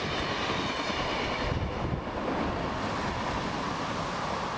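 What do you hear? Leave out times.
Amtrak AEM-7 electric locomotive and its passenger coaches passing at speed, a steady rushing rumble with rail clickety-clack.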